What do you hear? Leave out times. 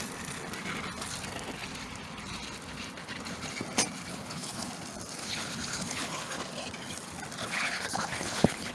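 Burning cardboard crackling, with a sharp pop now and then over a steady background hiss.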